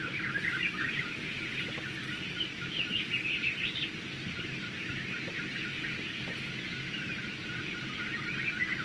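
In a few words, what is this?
birds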